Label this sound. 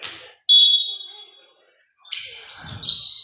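sneaker squeaks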